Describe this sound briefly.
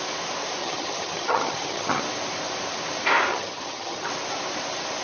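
Electric-motor-driven wood-processing machine running steadily.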